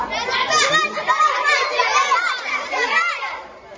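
Many children's voices calling out at once, high and overlapping, dying down near the end.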